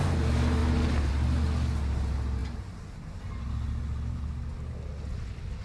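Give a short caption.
Pickup truck engine revving hard as the truck pulls out through wet snow and mud, with a rushing noise of the tyres over it.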